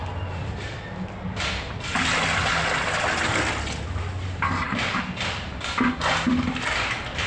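Water poured from a plastic bucket into a plastic tub, splashing and gushing, heaviest about two to four seconds in. Two short knocks near the end.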